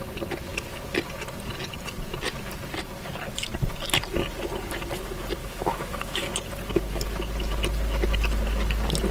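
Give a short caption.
Close-miked chewing of a mouthful of rice and side dishes, with soft wet smacks and small clicks from the mouth and fingers.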